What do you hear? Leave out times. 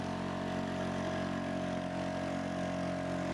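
Honda BF 2.3 small four-stroke outboard motor running under way. Its note rises and falls with the throttle and jumps abruptly in level and pitch a few times.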